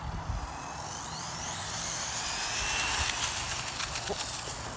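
Electric motor of a 3D-printed RC car whining as it speeds along the street, the high whine climbing steeply in pitch over about a second and a half and swelling, with a few sharp ticks near its peak. Wind rumbles on the microphone throughout.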